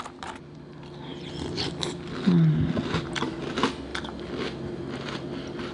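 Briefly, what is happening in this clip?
A utensil clicking and scraping against a glass bowl as cereal in milk is stirred and scooped, many small clicks over a steady low hum.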